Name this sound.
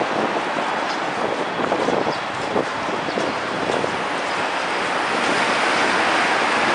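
road traffic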